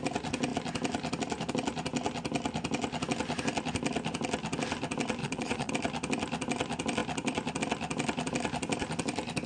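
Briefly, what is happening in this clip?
Homemade four-cylinder solenoid piston engine running steadily, a fast, even clatter as the solenoids pull the pistons in turn.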